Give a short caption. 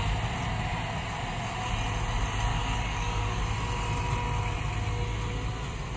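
Heavy diesel engines of a JCB tracked excavator and tipper trucks running steadily, a low rumble.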